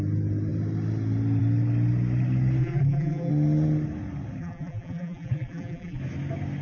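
Diesel engine of a SANY SY135C crawler excavator, revving with its pitch climbing slowly for about four and a half seconds, then dropping back to a lower, steady run.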